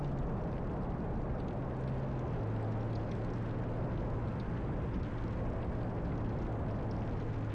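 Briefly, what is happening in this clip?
Ferrari GTC4Lusso's V12 engine through a Capristo aftermarket exhaust, running steadily as the car drives.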